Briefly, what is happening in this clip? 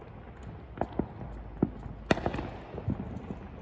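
Aerial fireworks going off from several displays at once: many sharp bangs and pops at irregular intervals over a continuous rumble and crackle.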